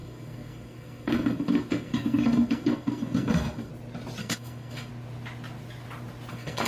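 Pots and a stainless steel bowl clattering as they are handled at a kitchen sink, with a sharp metal knock near the middle and another near the end, over a steady low hum.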